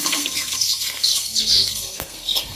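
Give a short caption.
Water splashing and dripping as a hand works in a steel bowl of water.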